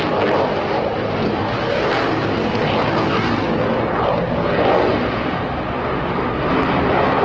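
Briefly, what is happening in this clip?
MiG-29 fighter's twin RD-33 turbofan engines, loud and continuous as the jet manoeuvres overhead, with the pitch sliding as it passes.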